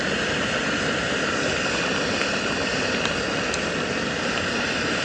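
Steady rushing noise that holds an even level throughout, with a couple of faint light clicks about three and a half seconds in.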